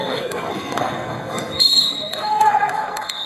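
A basketball game on a hardwood gym floor: the ball bouncing, sharp knocks of play and short high squeaks, under the voices of players and the bench, with the echo of a large hall.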